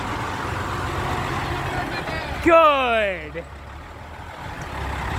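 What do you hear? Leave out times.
Heavy diesel dump truck passing close by, its engine rumbling under load as it goes.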